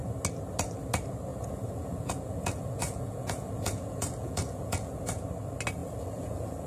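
Hand hammer striking a red-hot damascus billet of bandsaw blade and pallet strap layers on the anvil, about three blows a second with a brief pause about a second in, stopping a little over four and a half seconds in. The blows are setting the forge welds to consolidate the layers into a solid piece.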